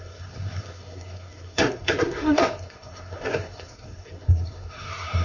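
Pressure cooker lid being opened and lifted off, with two sharp metal clanks about one and a half seconds in; the cooker's pressure has already been let out. A faint hiss follows near the end.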